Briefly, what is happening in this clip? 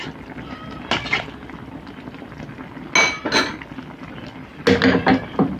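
Metal ladle clinking against the cooking pan.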